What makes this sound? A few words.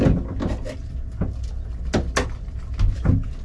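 tools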